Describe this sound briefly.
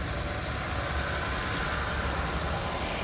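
Farm tractors' diesel engines running as a procession of tractors drives past one after another on a wet road, the engine pitch rising and falling as each one passes.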